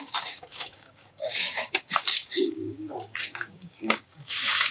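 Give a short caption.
Irregular crunching and rustling noises, about a dozen short bursts with brief gaps between them.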